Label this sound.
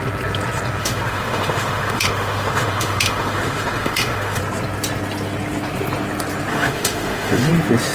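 dripping water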